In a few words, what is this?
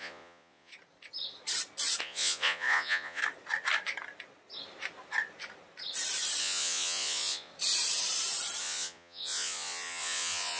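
spray can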